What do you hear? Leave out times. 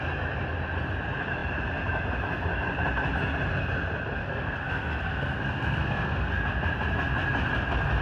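Double-stack container cars of a freight train rolling past.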